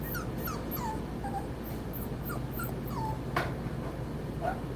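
Four-week-old puppies whimpering in short, high, falling squeaks, several a second. A single sharp click comes about three and a half seconds in.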